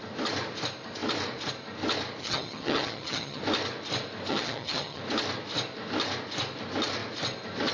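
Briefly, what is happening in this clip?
Automatic spoke nipple rivet-shape forming machine running.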